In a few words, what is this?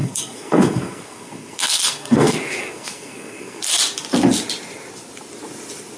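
thumps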